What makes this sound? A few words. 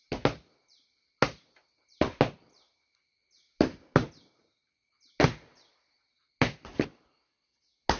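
wooden paddle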